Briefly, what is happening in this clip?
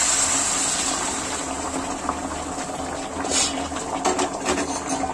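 Mutton and potato masala sizzling faintly in a metal kadai, with a spatula knocking and scraping against the pan several times.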